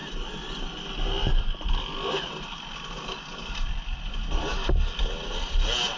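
Dirt bike working its way up a rock ledge, its motor rising and falling faintly under low wind rumble on the helmet camera, with a sharp knock about four and a half seconds in.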